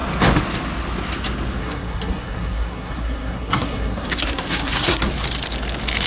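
Handling at a vending machine's pickup flap: a sharp knock about half a second in, then clatter and crinkling as a plastic-wrapped jar is pulled out, over a steady low hum.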